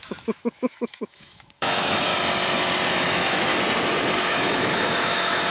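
A short laugh, then about two seconds in a battery-powered electric air pump switches on abruptly and runs with a steady, loud rushing hum, inflating a PVC inflatable boat through its hose.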